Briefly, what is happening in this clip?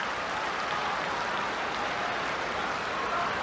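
Large arena crowd applauding and calling out, a steady wash of clapping and voices.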